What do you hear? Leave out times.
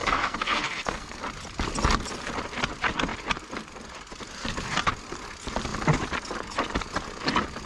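Full-suspension 29er mountain bike riding down a rocky dirt trail: tyres rolling over dirt, loose stones and rock slabs, with the bike rattling and knocking over rock steps.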